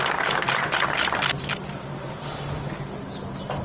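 Camera shutters clicking rapidly and irregularly, dying away about two seconds in, over a faint steady low hum.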